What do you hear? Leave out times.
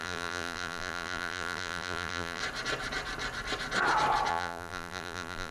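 A scratch-off game card being scratched off in short, rapid strokes.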